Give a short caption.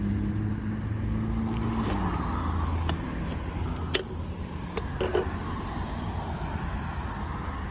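Road traffic: a steady rumble of passing cars.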